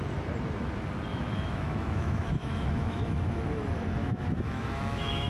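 Small O.S. Max 15LA two-stroke glow engine running steadily as it drives a model airboat's propeller. A clearer, high-pitched whine comes through near the end.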